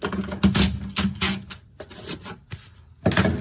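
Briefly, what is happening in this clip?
Irregular knocks, clunks and rattles of tools and equipment being handled.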